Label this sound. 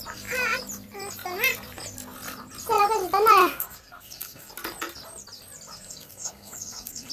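children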